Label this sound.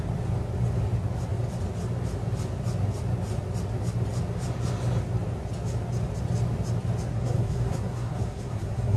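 pencil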